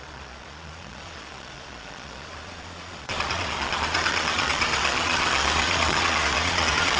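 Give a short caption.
Antique tractor engines working under load against a pulling sled.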